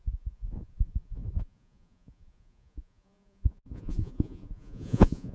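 Irregular low thumps and taps, in the manner of fingers tapping and handling a tablet. A busier stretch of tapping and rustle begins about two thirds of the way in, with one sharp click near the end.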